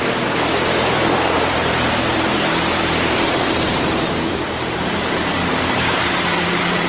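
Heavy surf: large waves breaking and washing against an iceberg's ice cliff, a steady dense wash of water noise. Low sustained tones run underneath.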